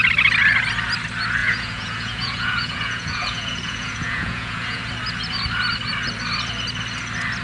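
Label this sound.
little grebe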